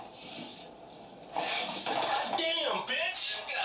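A man laughing. The laughter starts about one and a half seconds in, after a quieter moment, and is loud.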